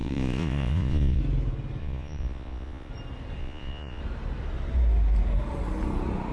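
Street traffic: a motor vehicle passes with its engine running about half a second in, and another low rumble comes around four and a half seconds in.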